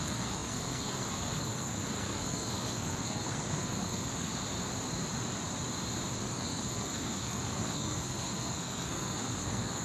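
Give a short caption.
Steady chorus of singing insects, a continuous high-pitched trill held at two pitches.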